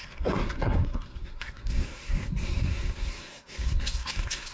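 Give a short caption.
Aerosol spray paint can hissing in many short, quick bursts as paint is sprayed onto poster board, over an uneven low rumble.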